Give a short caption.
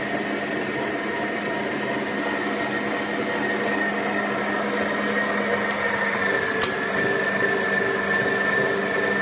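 Electric meat grinder running steadily as raw meat is fed in and minced, its motor whining with a pitch that wavers slightly.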